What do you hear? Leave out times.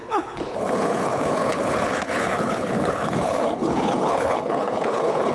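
Skateboard wheels rolling steadily over asphalt.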